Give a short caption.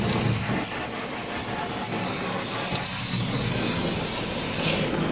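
Automatic car wash working over the car, heard from inside the cabin: a steady low noise of water and washing brushes on the car's body and windows.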